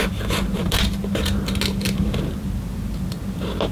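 Small scissors snipping through frisket paper: a few faint snips in the first two seconds, then a quieter stretch with one more click near the end.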